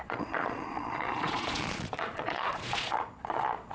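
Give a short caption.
Plastic cover and bar scraping and rattling as the side cover of an EGO 14-inch battery chainsaw is seated over the bar.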